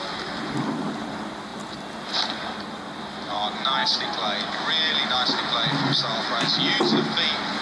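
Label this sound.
voices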